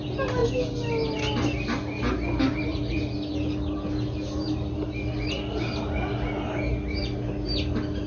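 Several birds chirping on and off: many short chirps and a few downward-sliding calls, over a steady low hum.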